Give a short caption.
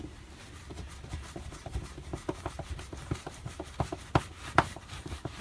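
Hand screwdriver working a screw into the aluminium cassette of a caravan window blind.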